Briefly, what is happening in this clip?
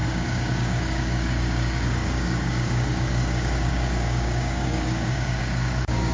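Steady, loud hum of running refrigeration rack compressor machinery, with several steady tones over a low drone.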